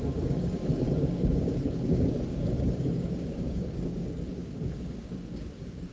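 A low rumbling noise, like thunder with rain, that swells in the first half, fades steadily and then cuts off suddenly just before the end.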